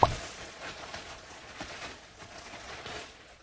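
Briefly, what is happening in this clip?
Plastic polybag packaging rustling and crinkling as clothing is pulled out of it.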